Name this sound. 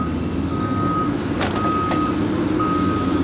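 reversing alarm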